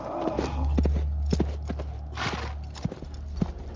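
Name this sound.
horse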